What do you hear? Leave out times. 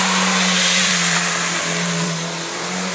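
Car engine revved hard.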